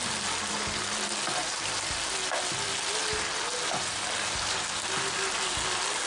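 Pork stir fry sizzling in a non-stick frying pan over high heat as it is stirred with a spatula. Light clicks of the spatula against the pan run through it, with one sharper click a little under two and a half seconds in.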